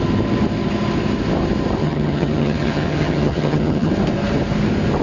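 Outrigger fishing boat's engine running steadily while underway, with water rushing and splashing along the hull.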